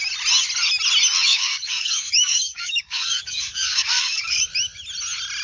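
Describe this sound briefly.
A flock of rainbow lorikeets chattering and screeching all at once, a dense high-pitched din, with two brief gaps.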